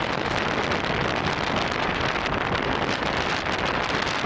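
Strong wind buffeting the microphone in a steady, loud rush, with rough sea surging against the rocks underneath.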